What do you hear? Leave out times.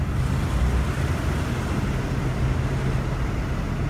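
Steady low mechanical drone from a utility work truck running at the kerb.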